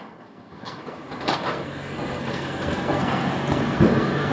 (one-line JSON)
{"title": "Gdańsk, Poland - Most / Bridge 2", "date": "2015-06-08 12:20:00", "description": "Most / Bridge 2 rec. Rafał Kołacki", "latitude": "54.34", "longitude": "18.83", "timezone": "Europe/Warsaw"}